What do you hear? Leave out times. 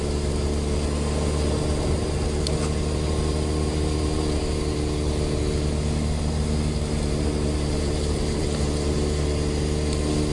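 Suzuki Hayabusa motorcycle's inline-four engine running at a steady cruising pace while ridden, holding an even, unchanging note.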